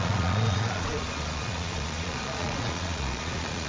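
Street traffic: a steady low rumble of passing motor vehicle engines.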